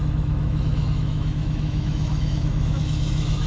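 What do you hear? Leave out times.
A car's engine running steadily, heard from inside the cabin.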